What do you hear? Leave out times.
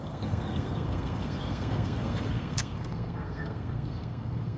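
Outdoor backyard ambience: a steady low rumble of background noise.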